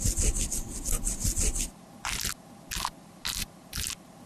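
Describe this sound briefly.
Close-up handling sounds.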